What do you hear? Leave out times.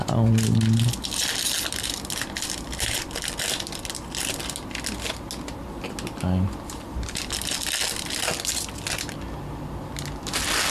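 Panini Mosaic card pack wrappers being torn open and crinkled in a string of short crackling bursts.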